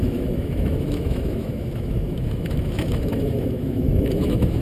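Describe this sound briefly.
Downhill mountain bike descending a rocky dirt trail: tyres crunching over loose rock and gravel, the bike rattling with many irregular knocks over the bumps, under a continuous rumble of wind on the helmet-mounted camera's microphone.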